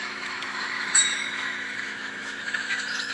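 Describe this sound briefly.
HO-scale model trains running on the layout: a steady low hum with a whirring rattle from the running trains.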